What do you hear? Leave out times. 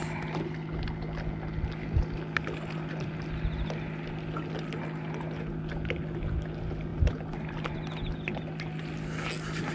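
A steady low mechanical hum made of a few fixed tones.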